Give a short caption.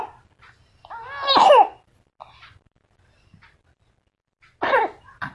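A baby vocalizing in three loud, high-pitched cries.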